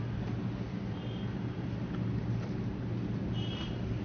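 A steady low mechanical hum, like a motor running, with a few light clicks and rustles as a cardboard box is cut open with scissors and its flaps handled.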